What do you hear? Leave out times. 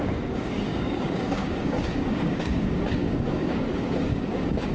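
Railway coaches of a steam-hauled train rolling along, heard from a carriage window. The wheels click over the rail joints and pointwork.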